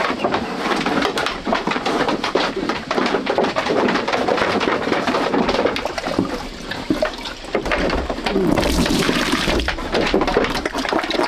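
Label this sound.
water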